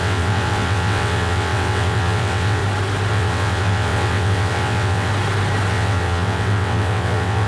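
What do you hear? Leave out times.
Steady low machine hum inside a train's driving cab.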